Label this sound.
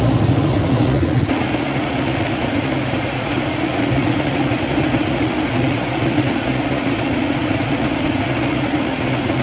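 machine hum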